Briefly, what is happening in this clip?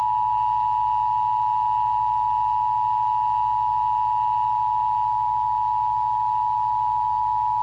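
Emergency Broadcast System Attention Signal: two steady tones of 853 Hz and 960 Hz sounded together as one unbroken dual-tone drone at a constant level, the alert tone of an EBS test.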